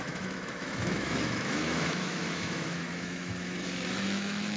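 Engine and propeller of a 1:3.3 scale RC de Havilland DH.82A Tiger Moth model running on the ground. About a second in it is throttled up, getting louder, and its pitch climbs steadily from then on.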